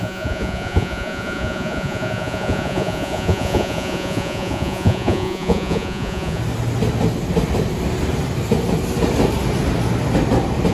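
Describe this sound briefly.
Tobu 50000-series electric train pulling out of the station along the platform: wheels clattering over the rail joints, with a motor whine that shifts in pitch as the train gathers speed.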